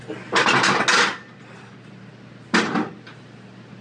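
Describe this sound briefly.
Heavy 100 lb hex dumbbells clanking as they are set down.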